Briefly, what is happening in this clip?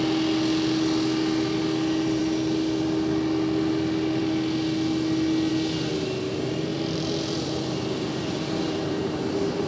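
Krone Big X 700 self-propelled forage harvester chopping maize, with a tractor running alongside.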